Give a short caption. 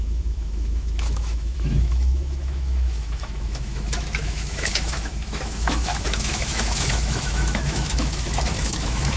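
Inside the cab of a 4x4 driving slowly over a rough dirt track: a low, steady engine drone.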